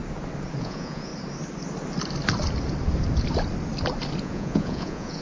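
Water lapping and sloshing against the side of a small fishing boat, with a handful of sharp knocks and clicks.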